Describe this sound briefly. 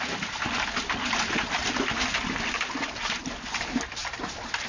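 A dog splashing and pawing in a galvanized metal tub of water.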